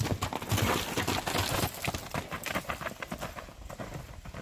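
Chestnut horse's hooves striking gravel at speed under a rider: a fast run of hoofbeats, loudest about half a second in and fading toward the end.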